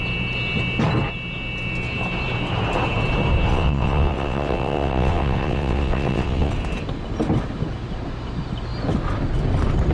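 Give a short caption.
A small vehicle sets off and drives along a paved road.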